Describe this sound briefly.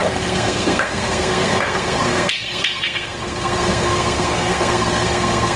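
Heavy hammer blows ringing on the steel drive-wheel hub of a Case 8120 combine, knocking the track drive wheel loose from the axle.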